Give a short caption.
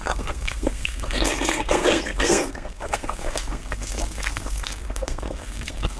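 Close-miked eating sounds of a person chewing roast chicken.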